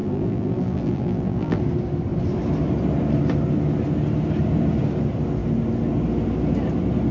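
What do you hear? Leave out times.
Volvo B9TL Enviro400 double-decker bus on the move, heard from inside the lower deck: a steady drone of engine and driveline with road noise.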